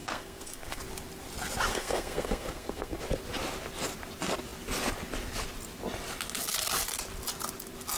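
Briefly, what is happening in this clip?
Thick leather welding gloves being handled and pulled on.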